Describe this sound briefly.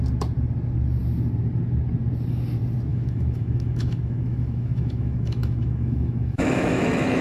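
Low hum with scattered sharp clicks as a robot vacuum's drive wheel is turned by hand.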